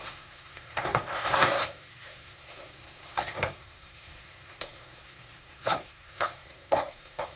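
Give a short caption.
A metal fork stirring and tossing noodles in a nonstick frying pan, mixing in the soy sauce, vinegar and masala.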